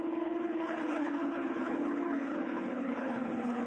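IndyCar racing cars' twin-turbo V6 engines at high revs, several cars together giving a steady, high engine note whose pitch slowly sags over the last couple of seconds.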